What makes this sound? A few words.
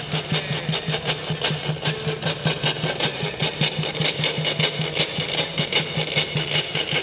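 rasp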